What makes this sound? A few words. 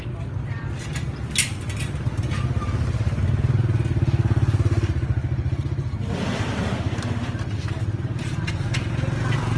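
street ambience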